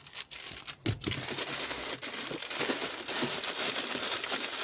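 Thin plastic packaging bag crinkling and rustling steadily as hands handle it, with a brief louder sound about a second in.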